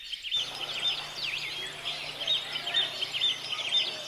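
Birds chirping repeatedly in short calls, many overlapping, over a low steady hum that starts about half a second in.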